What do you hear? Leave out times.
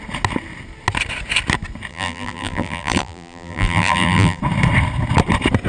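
Mountain bike clattering over a rough dirt trail, its frame and drivetrain rattling with a steady run of clicks and knocks.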